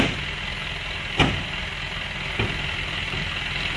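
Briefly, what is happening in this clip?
Isuzu tipper truck's diesel engine idling steadily while the tipper body lowers.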